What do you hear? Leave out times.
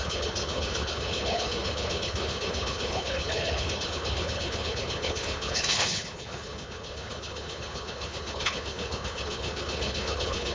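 JNR DE10 diesel-hydraulic locomotive's engine running steadily as it closes up slowly on a coach to couple.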